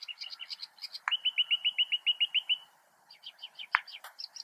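Songbirds chirping, with one bird singing a quick trill of about a dozen even notes. A single sharp click, the loudest sound, comes about four seconds in.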